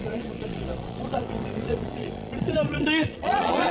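A motor vehicle passing on the road, with a low running rumble that swells loudest near the end, under people's voices.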